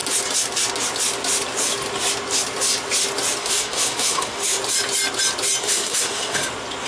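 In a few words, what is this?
spray bottle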